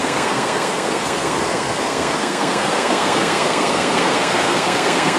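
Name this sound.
stream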